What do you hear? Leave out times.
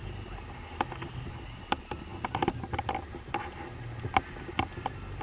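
Wind noise from the airflow of paraglider flight buffeting an action camera's microphone: a steady rumble, with many scattered clicks and scrapes from the camera mount and harness.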